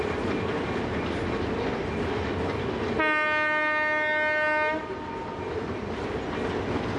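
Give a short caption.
Freight train boxcars rolling past with a steady clickety-clack of wheels on rail joints.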